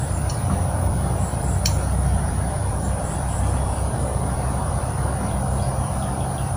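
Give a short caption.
Insects trilling steadily at a high pitch, with small repeated chirps over it. A few light clicks come through, over a low steady rumble.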